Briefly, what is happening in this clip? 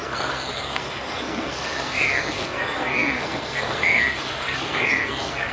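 Eurasian oystercatcher calling.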